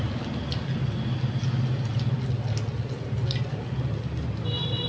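Steady rumble of busy rush-hour street traffic passing outside. Near the end comes a brief high horn beep.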